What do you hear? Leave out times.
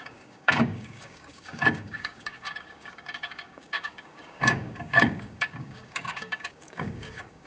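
Irregular metal clanks and knocks with short ringing, and scraping in between, as a heavy steel steering knuckle and hub assembly is handled and seated onto the suspension's lower and upper ball joints.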